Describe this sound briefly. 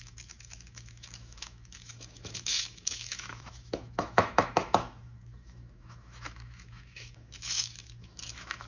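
Paper backing being peeled and crinkled during a sand-art craft.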